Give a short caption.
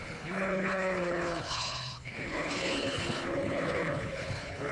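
A crowd of Suffolk ewes and lambs bleating over one another almost without pause, high lamb calls mixed with deeper ewe calls.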